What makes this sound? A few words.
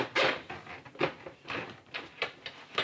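hose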